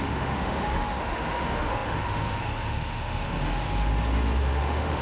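Electric pressure washer running with its trigger held: a steady motor whine under the hiss of the water jet striking a car tyre and wet pavement. The motor runs only while the trigger is pressed, as the machine starts and stops automatically with it. A low rumble swells about four seconds in.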